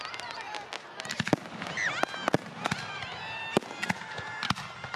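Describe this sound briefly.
Aerial fireworks shells bursting, dozens of sharp bangs at irregular intervals, over continuous crowd voices and shouts.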